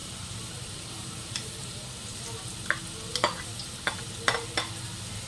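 Chopped red onion sizzling in hot oil in a pan: a steady frying hiss with several sharp crackles, most of them in the second half.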